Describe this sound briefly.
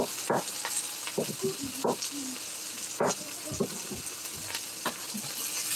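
Chopped tomatoes going into a hot non-stick wok of sautéing onions.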